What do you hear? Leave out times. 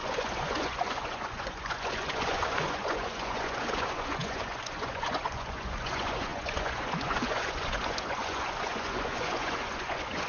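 Small waves lapping and splashing against shoreline rocks: a steady, irregular wash of water full of small splashes and trickles.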